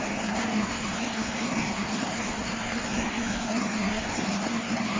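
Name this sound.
flowing water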